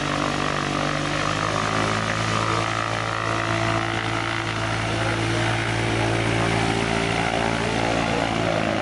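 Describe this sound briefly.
Motor glider's piston engine and propeller running steadily while the aircraft taxis on the ground.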